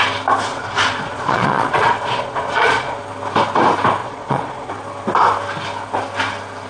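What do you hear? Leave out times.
Kitchen utensil clinking and scraping against a metal pan and dishes in short, irregular knocks, about a dozen of them, while chicken pastilla filling is spread and levelled in the pan.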